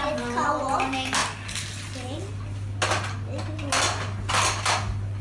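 Plastic toys clattering and rattling in several short bursts as a child rummages through a toy bin. A child's voice is heard briefly at the start.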